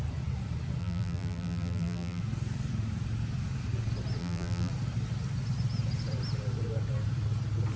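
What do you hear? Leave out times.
A motor vehicle engine running steadily nearby, heard as a continuous low rumble.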